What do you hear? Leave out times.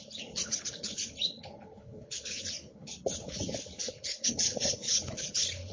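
A flock of budgerigars chattering, many birds chirping and squawking at once, coming in waves with brief lulls.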